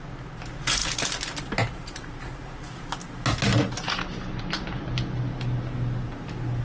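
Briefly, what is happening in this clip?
Small clear plastic cups being handled on a granite countertop: scattered light clicks and knocks of plastic.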